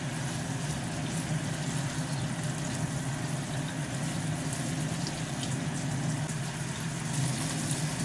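A steady low hum under chicken-and-mushroom stew simmering in a soy-based sauce in a nonstick wok, with a spatula stirring through it.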